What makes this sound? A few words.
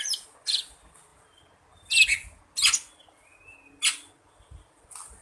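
magpie-robin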